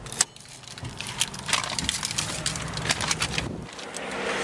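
A string of sharp clicks and knocks from someone handling a car key and climbing out through the driver's door, over a low steady hum. Near the end a rising rush of noise takes over.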